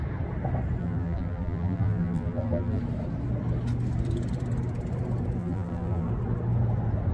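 Recumbent hand cycle rolling past, its freewheel ticking rapidly for a few seconds from about halfway through, over a steady low rumble of outdoor noise.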